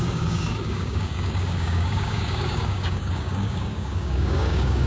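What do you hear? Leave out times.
Pickup truck engines and exhausts running as the trucks roll slowly past.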